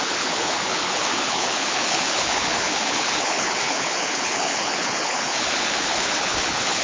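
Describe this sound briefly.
Waterfall cascading over rock slabs: a loud, steady rush of falling water.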